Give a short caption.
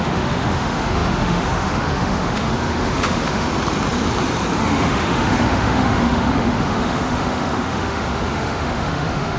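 Road traffic.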